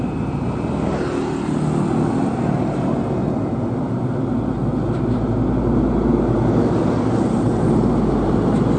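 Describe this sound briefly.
Heavy diesel trucks passing close by one after another, engines running, with road traffic behind.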